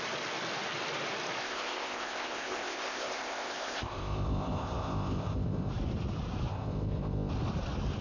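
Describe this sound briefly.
Steady rushing of a mountain river.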